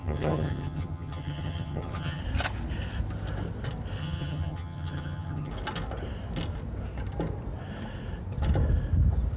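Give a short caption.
Steel G-clamp being handled and fitted against a trailer's metal number-plate panel: scattered sharp clinks, clicks and taps of metal on metal over a steady low hum.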